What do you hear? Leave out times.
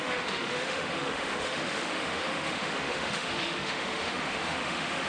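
JCB crawler excavator working: its diesel engine runs steadily with a wavering hydraulic whine, and the load on it shifts a couple of times as the boom and bucket move. The bucket scrapes through rocky soil with scattered knocks of stones.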